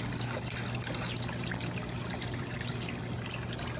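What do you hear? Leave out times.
Tetra Pond filter fountain pouring and trickling steadily into a turtle pool, over a low steady hum, with a few faint ticks.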